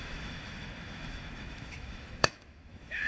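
Wind rushing over the microphone of a camera on a sailboat under way, a steady low rumble. About two seconds in there is a single sharp click, followed by a brief quieter gap and then voices near the end.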